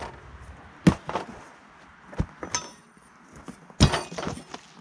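Objects from pockets, a square steel frame and a small can among them, set down one after another onto a handsaw and hammer lying in grass. About six separate clinks and knocks, the loudest about four seconds in.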